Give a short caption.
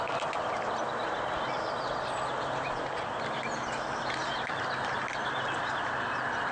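A cat chewing dry treats.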